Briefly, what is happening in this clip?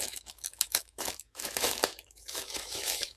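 A cardboard accessory box being handled and a clear plastic packaging bag crinkling as it is pulled open, in irregular rustling bursts.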